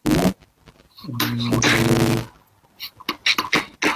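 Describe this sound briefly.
A man's voice over a video call: a couple of short syllables.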